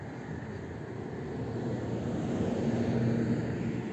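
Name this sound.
crow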